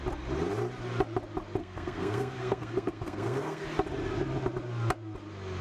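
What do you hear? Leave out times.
2016 Mini Cooper S Clubman's turbocharged 2.0-litre four-cylinder engine revved repeatedly while parked, heard at the exhaust tailpipes. Each throttle blip sweeps the revs up and lets them fall away, about a dozen times, with sharp cracks from the exhaust scattered through.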